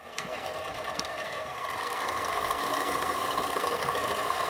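Central Machinery 7x12 benchtop mini metal lathe switched on and running, its motor and drive spinning up over about two seconds to a steady high whine while facing the end of a steel tube held in the chuck.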